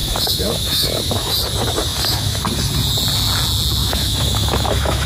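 Insects droning steadily in the woods, a high buzz pulsing about twice a second, which cuts off just before the end. Faint scattered clicks and knocks run under it.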